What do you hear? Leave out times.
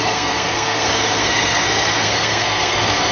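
Homemade band sawmill running steadily, its blade cutting lengthwise through a large flood-soaked, rotting wadang log.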